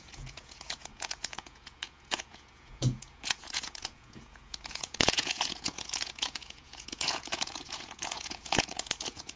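A Panini Mosaic football card pack being torn open and its wrapper crumpled in the hands: a dense run of irregular crackles, busiest around the middle.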